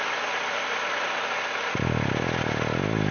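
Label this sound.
lathe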